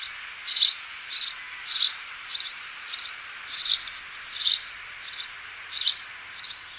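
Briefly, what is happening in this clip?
Taiwan blue magpie calling.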